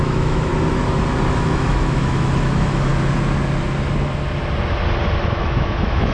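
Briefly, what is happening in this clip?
A motor vehicle driving: a steady engine hum with road noise.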